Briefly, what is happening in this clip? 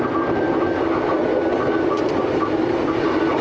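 Old Kotoden electric railcar running steadily along the line, heard from inside the cab: the rumble and clatter of the wheels on the track, with a faint high whine.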